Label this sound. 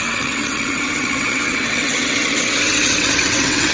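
backhoe loader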